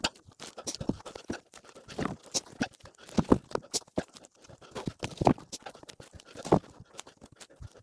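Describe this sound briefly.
Freshly sawn pine boards being handled and stacked: irregular sharp wooden knocks and clatters as boards are lifted, dropped and laid against one another, with boots crunching in snow.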